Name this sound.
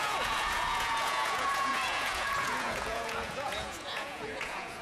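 basketball game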